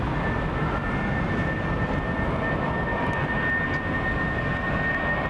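Airbus A319 jet engines running at takeoff power, heard from afar: a steady rumble with a constant high whine over it.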